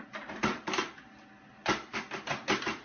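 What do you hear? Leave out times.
Multifunction printer running.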